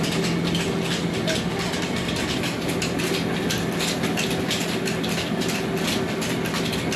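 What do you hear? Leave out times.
Small rice milling machine running with a dense, rapid rattling clatter.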